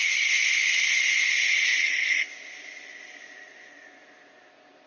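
A person's long, loud hissing breath close to the microphone, cutting off suddenly about two and a half seconds in, leaving a faint steady hum.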